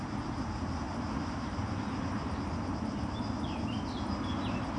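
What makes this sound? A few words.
insect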